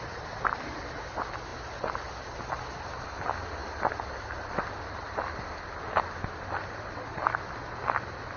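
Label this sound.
footsteps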